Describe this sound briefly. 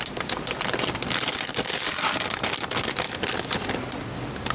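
Clear plastic bags around plastic model-kit parts runners crinkling and rustling as they are handled, in uneven spells broken by short lulls.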